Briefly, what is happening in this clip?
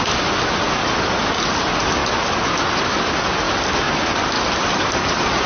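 Heavy rain falling steadily: a dense, even hiss sprinkled with many small drop ticks.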